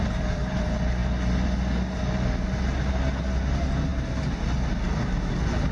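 A 4x4's engine and drivetrain running steadily on a rough dirt track, heard from inside the cabin: a low rumble with a faint steady whine. It cuts off suddenly near the end.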